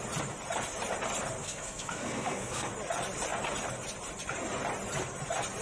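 Automatic mailer-box forming machine running, with repeated mechanical clacks over a steady running hum as it folds carton blanks.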